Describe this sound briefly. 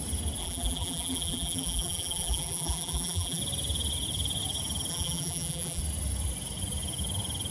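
Night insects chirring: a steady high-pitched trill.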